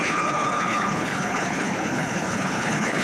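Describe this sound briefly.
Construction-site machinery running with a steady rumble and hum.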